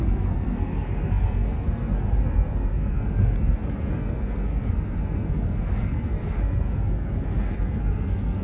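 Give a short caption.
A car driving, heard from inside the cabin: a steady low rumble of road and engine noise.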